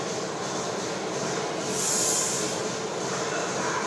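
Steady background noise of a large gym hall, with a brief hiss about two seconds in.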